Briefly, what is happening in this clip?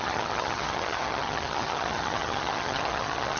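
Steady rain falling, an even hiss with scattered sharper ticks of individual drops.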